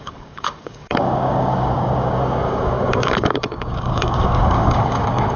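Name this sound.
trolling motor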